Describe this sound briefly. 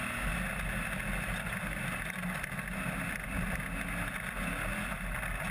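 AMCA national dirt-track race car's engine heard from inside the cockpit under racing load, its note rising and falling with the throttle through the corners.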